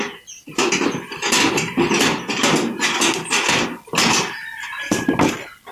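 Hand pliers folding and pressing the sheet metal of a box gutter seam: an irregular run of sharp knocks and clanks, a few with a short ring.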